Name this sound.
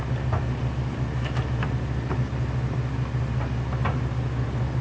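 hum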